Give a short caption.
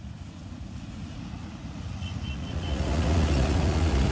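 Combine harvester and tractor engines running close together: a loud, steady machine drone with a strong low hum.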